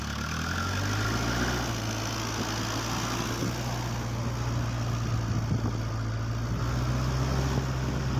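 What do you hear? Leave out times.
Engine of a homemade farm truck running continuously.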